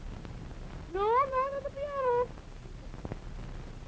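A puppeteer's high, whining non-word voice for a small puppet character: a cry about a second in that rises in pitch, wavers, breaks briefly, then trails off.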